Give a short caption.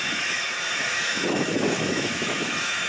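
Baldwin 2-10-0 steam locomotive standing under steam, hissing steadily.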